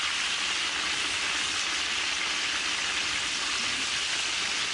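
Fish steaks frying in a wok of hot oil, a steady loud sizzle.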